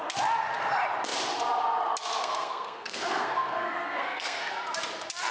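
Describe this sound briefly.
Kendo sparring: bamboo shinai striking and clacking together and feet stamping on a wooden gym floor, in sharp irregular hits. Long drawn-out kiai shouts ring out between and over the hits, echoing in the hall.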